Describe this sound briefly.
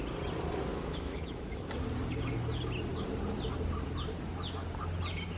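Steady low rumble of a long train of coal hopper wagons rolling away along the track.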